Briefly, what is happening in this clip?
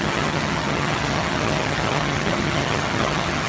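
A small waterfall and a mountain stream rushing over boulders: a steady, even hiss of falling water with no breaks.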